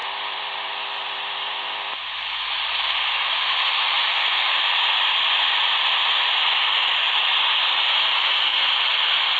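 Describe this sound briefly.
Shortwave AM radio audio from a smartphone software-defined-radio app. It opens with a buzz of several steady tones.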